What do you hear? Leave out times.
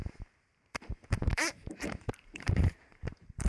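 Sharp knocks and clatters of the phone and its stand being handled.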